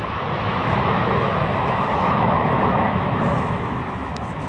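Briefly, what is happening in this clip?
Six Blue Angels F/A-18 Super Hornets, twelve GE F414 jet engines, flying over in formation.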